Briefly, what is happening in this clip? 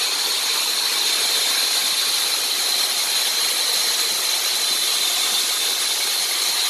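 Hilti DCH 300 electric hand-held diamond cutter with a 305 mm blade, sawing dry into concrete. It makes a steady, high-pitched whine over a grinding hiss, without a break.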